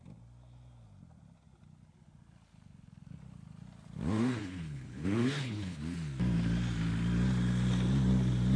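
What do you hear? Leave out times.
BMW R 1250 GS's boxer twin revving and pulling hard off-road, with gravel clattering and scraping under the tyres as the bike passes close.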